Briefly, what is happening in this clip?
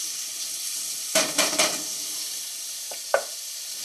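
Onions, garlic, fennel, olives and sun-dried tomatoes sizzling steadily in olive oil in a copper sauté pan over medium heat, stirred with a silicone spatula.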